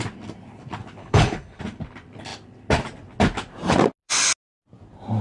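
A series of sharp knocks and bumps, like a cupboard door and things being handled. Just after four seconds a loud hissing burst sits between two short gaps of dead silence, and near the end there is a low, voice-like sound.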